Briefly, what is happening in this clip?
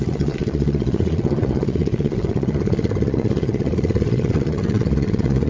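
A fishing boat's engine running steadily while the boat is under way, a dense, continuous low drone.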